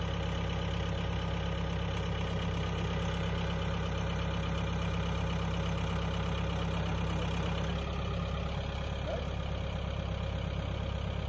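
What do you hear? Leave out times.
Compact tractor engine running steadily while driving a post hole auger that is being lowered into the ground to dig a fence-post hole.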